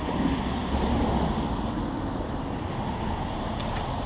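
Steady low rumbling background noise with no distinct events in it.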